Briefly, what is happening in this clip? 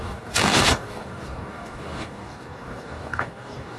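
Gloved hands working a patient's bare toes.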